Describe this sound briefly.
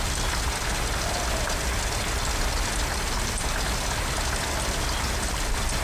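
Thin stream of water from a pipe splashing steadily into a small pond, a faint patter of drops with a low rumble beneath.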